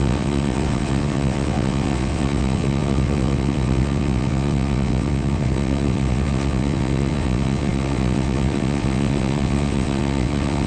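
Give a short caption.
Steady engine and airflow noise of an airliner on its landing approach, heard inside the passenger cabin: an even rush with a low hum underneath.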